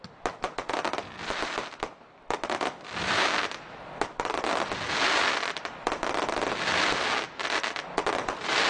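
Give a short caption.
Consumer (F2) firework battery firing: a dense run of sharp pops and crackle.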